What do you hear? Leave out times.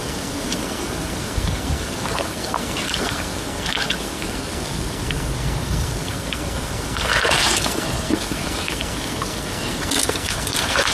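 Muddy water splashing and trickling as a person wades and works his hands through a shallow muddy ditch.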